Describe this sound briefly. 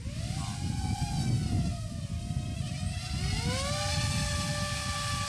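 Electric VTOL quadplane's motors and propellers spinning up for takeoff, with a wavering, rising whine under a low rumble.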